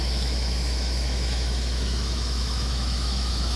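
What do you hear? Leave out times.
Truck-mounted borewell drilling rig and its air compressor running steadily with a deep, even drone.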